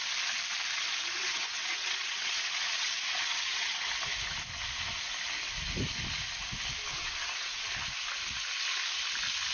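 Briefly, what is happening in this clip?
Pieces of bone-in lamb sizzling steadily in hot vegetable oil in a pan, turned over with a wooden spatula.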